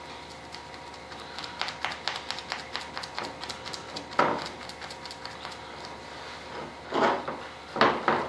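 Quick light taps, then louder scraping strokes about three a second near the end, as a gloved hand and a small tool work carbon-fibre cloth down into a mold during a layup.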